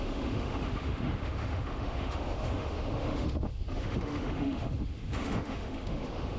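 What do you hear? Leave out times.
Mountain bike riding fast down a dirt singletrack: tyres rolling over dirt and dry leaf litter and wind on the microphone make a steady rushing noise, briefly easing a few times.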